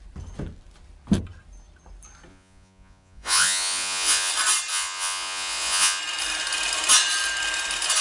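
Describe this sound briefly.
Bosch circular saw running and cutting across a 2x4 leg, making shallow passes to clean out high spots in a notch.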